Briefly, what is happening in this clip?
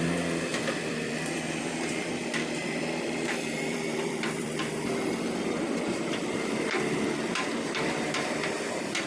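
JCB backhoe loader's diesel engine running and revving under load as the machine pushes soil with its front bucket, its pitch rising and falling.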